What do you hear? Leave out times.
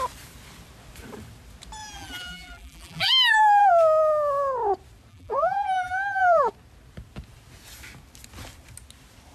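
Kittens meowing over and over, about eight drawn-out calls that each rise and fall in pitch.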